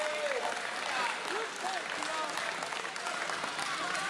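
Spectators clapping, with scattered voices calling out among the applause, just after the referee signals ippon for a judo throw.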